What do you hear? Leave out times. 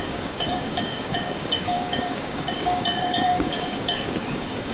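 Bells on a grazing sheep flock clinking and tinkling irregularly and without pause, several ringing tones overlapping.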